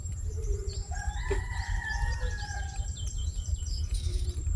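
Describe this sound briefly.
Outdoor rural ambience: birds chirping on and off and chickens calling.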